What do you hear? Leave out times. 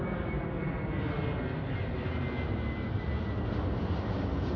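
Delta Air Lines Airbus A330's twin jet engines at takeoff power as it climbs out overhead.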